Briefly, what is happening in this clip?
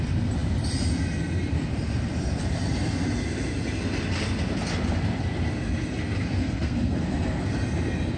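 Double-stack intermodal freight train's well cars rolling past close by: a loud, steady sound of steel wheels on rail, with the noise mostly low and a few brighter, higher stretches along the way.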